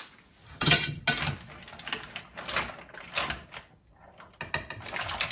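Cooked mussels in their shells clattering against each other and a steel frying pan as they are stirred with a utensil: irregular rattles, clinks and scrapes in several short spells, with a brief pause about three and a half seconds in.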